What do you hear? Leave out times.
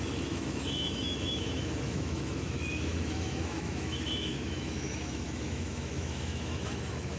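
Backhoe loader's diesel engine running steadily as the machine backs away down the street.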